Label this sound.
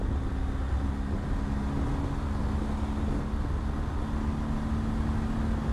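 motorcycle engine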